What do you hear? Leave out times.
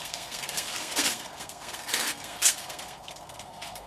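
Clear plastic bag crinkling and rustling as a foam flying wing is slid out of it.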